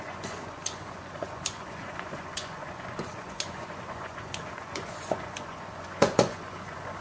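Kitchen scissors snipping spaghetti in a pot of boiling water: irregular sharp snips every half second to a second over the steady bubbling of the water. Two louder clicks come close together about six seconds in.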